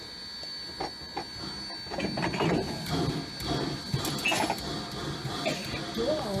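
Metal clanks and knocks from railroad knuckle couplers and air-brake hose gear as narrow-gauge cars are coupled, with a loud clank about two and a half seconds in and the loudest, sharp clank about two-thirds through. A faint steady high whine runs underneath, and the sound cuts off abruptly at the end.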